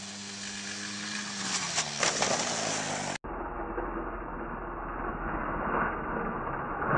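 Small mini-quad ATV engine running as the quad approaches, growing louder, its pitch dropping about one and a half seconds in. After an abrupt cut, the engine is close and louder, surging as it is revved twice near the end.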